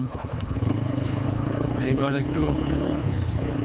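TVS Apache RTR 160 4V's single-cylinder engine running steadily as the motorcycle picks up speed along the road.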